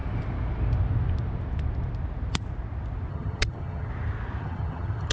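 Wood campfire burning in a metal fire bowl, crackling with scattered sharp pops, three of them louder in the second half, over a steady low rumble.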